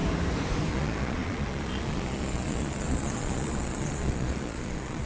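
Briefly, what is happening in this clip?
Street traffic: cars driving past, a steady wash of engine and tyre noise.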